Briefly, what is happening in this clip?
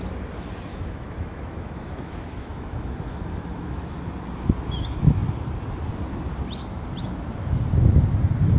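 Road traffic: a motor vehicle passing.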